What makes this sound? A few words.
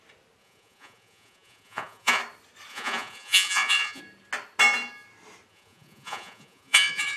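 steel tubes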